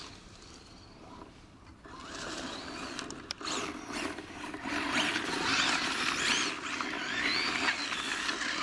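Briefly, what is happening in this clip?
Electric motor and gearbox of a Tamiya DF-03Ra 4WD radio-controlled rally car whining, the pitch rising and falling repeatedly as the car accelerates, slides and slows on snow.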